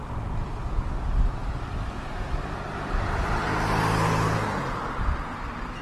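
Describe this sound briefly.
Tram under way.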